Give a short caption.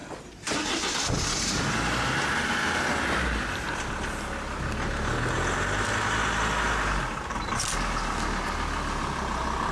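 A car's engine and tyres on the paved square.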